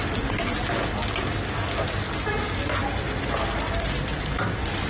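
Bulgur and fine vermicelli sautéing in oil in a coated frying pan: a soft steady sizzle, with scattered light scrapes and taps of a wooden spoon stirring the grains.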